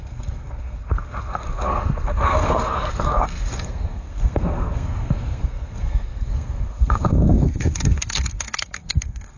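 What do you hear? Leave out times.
Aerosol can of high-temperature red spray paint being worked over a brake caliper.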